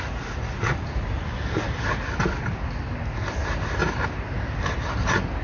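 Knife slicing grilled meat on a wooden cutting board: irregular short scrapes and taps of the blade against the wood, the sharpest near the end.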